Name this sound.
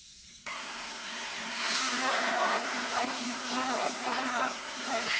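garden hose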